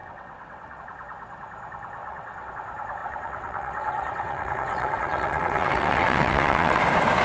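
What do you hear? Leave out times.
A Class 56 diesel locomotive running light at speed past the listener.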